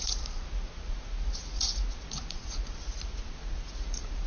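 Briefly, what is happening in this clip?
Packaging of an RC steering servo being handled: a small plastic bag and a cardboard card crinkling, with sharp clicks.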